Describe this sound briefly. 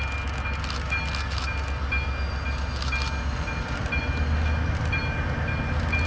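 DR class 119 diesel-hydraulic locomotive approaching, its engine a steady low drone.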